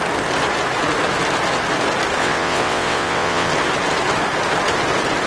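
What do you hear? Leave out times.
Heavy tropical rain, a dense steady hiss of drops that holds at an even level throughout.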